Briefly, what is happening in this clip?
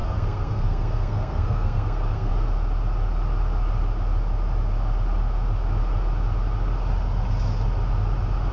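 Diesel engine and road noise inside a Peterbilt truck's cab as it drives along a dirt field road.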